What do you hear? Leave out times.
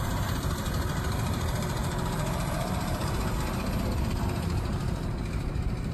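A 2008 Volvo A25E articulated dump truck's diesel engine running under load as the truck pulls away and drives off across a field.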